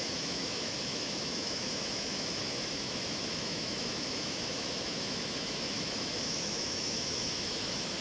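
Brown floodwater of a forest stream in flash flood rushing over rocky rapids: a steady, unbroken rush of churning water.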